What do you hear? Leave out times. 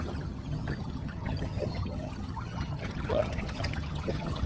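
Water splashing and lapping as a dense crowd of whooper swans and ducks paddles and jostles close at the water's edge, with short bird calls now and then.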